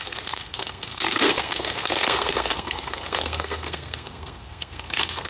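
Foil wrapper of a Donruss Optic football card pack crinkling as it is torn open and pulled apart, in uneven crackles.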